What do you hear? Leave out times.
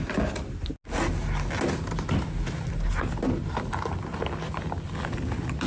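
Scattered light clicks, taps and rustles of things being handled close by, over a faint low hum.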